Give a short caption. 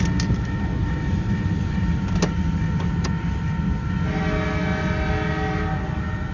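Freight train of covered hopper cars rolling past a grade crossing, a steady low rumble heard from inside a car.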